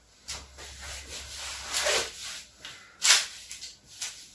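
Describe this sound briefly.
Hands working at a table over proofed bread dough.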